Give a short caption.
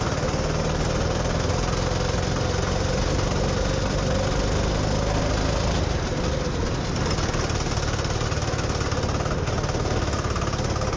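Rental go-kart engine running hard and steady at racing speed, heard close up from a helmet-mounted camera on the driver, with a constant drone.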